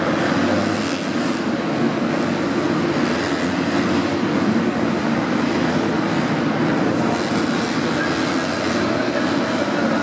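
A pack of motocross bikes racing around a dirt track, their engines revving together into a steady, unbroken wall of engine noise.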